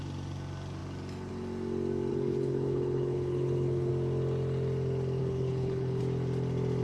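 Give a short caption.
Bench grinder with wood pressed against its wheel in several loud grinding bursts with short gaps, over its steady motor hum.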